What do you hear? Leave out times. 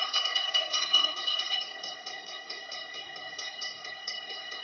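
Dutch level-crossing warning bells ringing fast and loud while the barriers lower.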